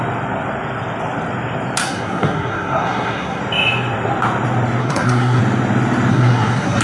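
Several sharp clicks and snaps as a metal pry tool works along the seam of a Samsung Galaxy M01s's plastic back cover, levering it away from the frame, the loudest two near the end. A steady background rumble runs underneath.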